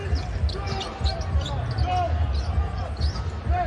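Sound of a live basketball game on a hardwood court: the ball dribbling and sneakers squeaking in short chirps, over a steady low arena rumble.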